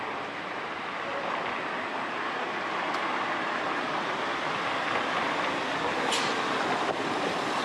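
Street traffic noise from a car driving up and passing close by, growing steadily louder, then cut off abruptly at the end.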